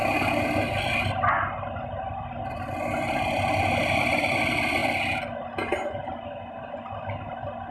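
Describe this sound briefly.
Hand-held steel scraper cutting the face of a wooden disc spinning on a belt-driven lathe: three long scraping strokes.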